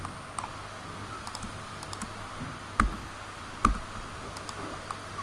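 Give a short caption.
Computer keyboard keys and mouse buttons clicking now and then.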